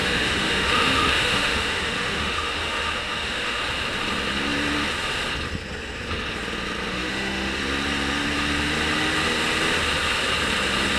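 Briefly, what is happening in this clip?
A vehicle engine running, its pitch shifting up and down, under a steady rush of noise.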